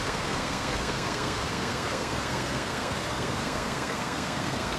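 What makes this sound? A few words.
rushing water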